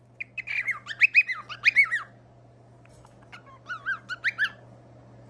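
Cockatiel chirping close to the microphone in two quick bursts of short notes that rise and fall. The second burst comes about a second after the first ends.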